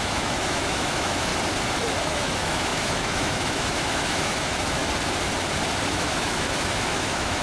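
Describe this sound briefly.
Steady rushing of water from wide river rapids, an even noise with no breaks.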